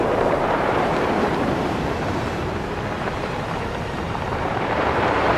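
Steady rushing noise of ocean waves and wind, swelling a little near the end.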